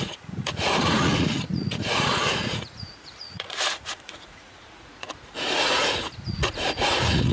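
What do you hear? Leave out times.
A double chisel bit file rasping across a chisel saw-chain cutter, steel on steel, filing it square-ground.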